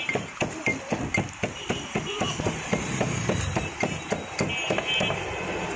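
Rapid, even knocking, about four to five sharp strikes a second, like a blade chopping on a board. A short high ringing sounds near the start and again about four and a half seconds in.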